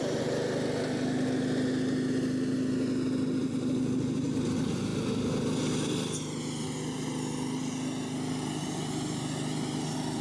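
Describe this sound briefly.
Petrol-engined cylinder (reel) lawn mower running steadily while cutting grass, its small engine and spinning reel making a continuous drone with a high whine.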